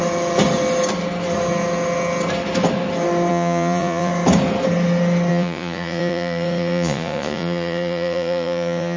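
Aluminium chip briquetting press running: a steady hum from its hydraulic power unit that swells and eases as the press cycles, with a sharp metallic knock every second or two as the ram works and briquettes are pushed out.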